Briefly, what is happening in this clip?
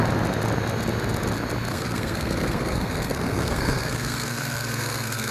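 Small quadcopter's electric motors and propellers buzzing, heard from the onboard camera, the pitch stepping up and down with the throttle.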